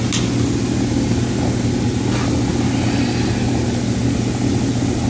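Low steady background hum of room noise, with one faint click just under half a second in.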